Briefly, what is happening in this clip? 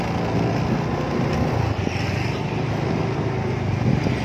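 Steady low rumble of wheels rolling on an asphalt street, with motorcycle and car traffic passing.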